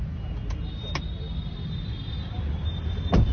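Steady low rumble in a Mahindra Thar's cabin with a couple of light clicks, then one sharp click about three seconds in as the car door is opened.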